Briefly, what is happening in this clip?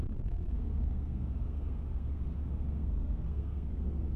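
Mercedes-Benz W126 driving along, heard inside the cabin: a steady low rumble of engine and road noise.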